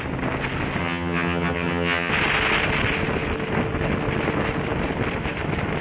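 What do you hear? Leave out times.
Motorcycle running at a steady cruising speed, its engine hum held steady under a continuous rush of wind and road noise.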